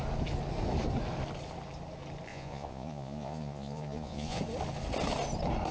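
Low, steady motor hum under a rumbling noise, with a louder burst of noise near the end.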